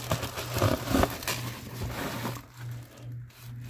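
Crinkling and rustling of packing material as a cardboard shipping box is handled and tilted. It is busy for about the first two and a half seconds, then quieter.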